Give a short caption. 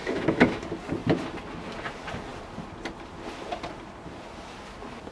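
Handling noises of a plastic roof-vent trim frame being fitted back into a van ceiling.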